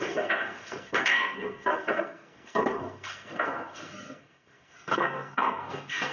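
Loose wooden planks knocking and clattering against each other as they are shifted by hand, a series of sharp knocks at uneven intervals with a pause in the middle.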